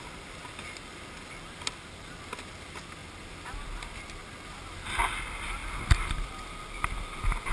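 Snowboard binding straps being buckled and ratcheted by hand: scattered sharp clicks, the loudest about six seconds in, with rustling of gloves and clothing. A low rumble builds from about halfway.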